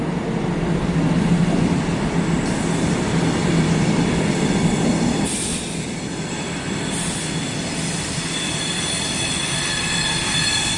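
Older SNCB electric multiple unit pulling into an underground platform with a steady low rumble. High-pitched wheel and brake squeals come in from about five and a half seconds in as it slows to stop.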